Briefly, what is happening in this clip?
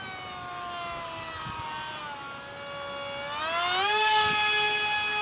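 Whine of a micro RC delta wing's 8mm motor spinning a small direct-drive prop in flight: a high tone with many overtones whose pitch rises and falls, swelling louder several times as the plane comes close.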